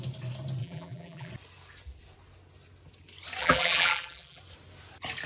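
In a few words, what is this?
water tap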